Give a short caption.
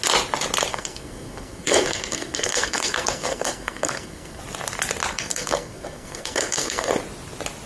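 Thin plastic wrapper crinkling and tearing as a block of modelling clay is unwrapped by hand.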